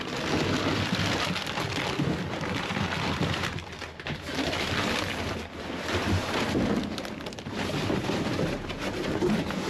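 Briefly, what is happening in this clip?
Cardboard boxes and plastic chip bags rustling, crinkling and scraping as gloved hands dig through and shift them in a dumpster, with frequent crackles.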